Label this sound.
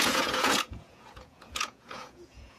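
packaging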